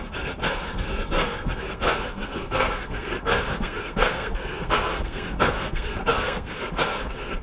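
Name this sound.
running footsteps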